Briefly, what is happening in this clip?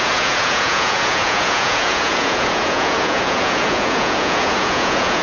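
The liquid-fuelled rocket engine of a Masten Xombie VTVL vehicle firing through a flight.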